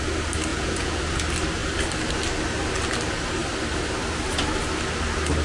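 Room tone: a steady low hum and hiss, with faint, light clicks scattered irregularly through it.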